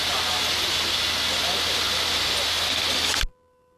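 Steady hiss over a low hum of jobsite background noise, with a few sharp clicks near the end. The sound then cuts off abruptly and almost entirely, leaving only faint steady tones.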